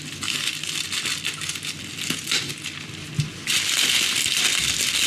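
Plastic mailer bag and bubble wrap crinkling as they are handled and pulled open, with a sharp click about two and a half seconds in and louder crinkling over the last two seconds.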